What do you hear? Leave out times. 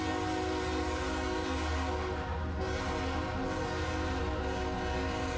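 Diesel freight locomotive's multi-note air horn blowing a long, steady chord at a grade crossing, over the low rumble of the locomotive engines.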